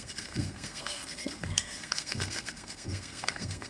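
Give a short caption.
Blue pen scribbling on folded paper: faint, repeated scratchy strokes as the paper bird is coloured in.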